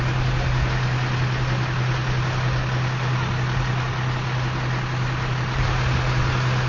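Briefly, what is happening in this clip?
Steady low drone of idling emergency-vehicle engines, with indistinct voices in the background.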